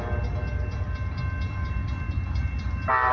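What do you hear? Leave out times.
Locomotive air horn of an approaching train, unseen in the distance, sounding a long chord that fades.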